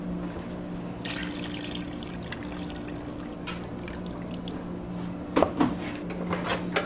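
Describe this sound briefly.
Ingredients going into a stainless-steel dough-mixer bowl: scattered knocks and clinks with one loud knock early on.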